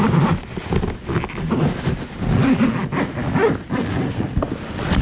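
Fabric rustling and shuffling as a person moves about inside a soft-sided suitcase, the lid and lining rubbing against her, with two sharp knocks near the end.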